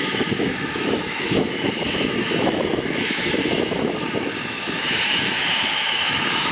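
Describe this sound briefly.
Twin rear-mounted turbofan engines of a Gulfstream business jet running at taxi power: a steady jet whine over a continuous rushing rumble.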